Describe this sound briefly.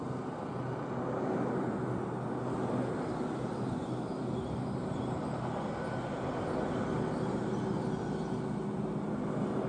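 GWR Intercity Express Train passing beneath a bridge, running on its underfloor diesel engines.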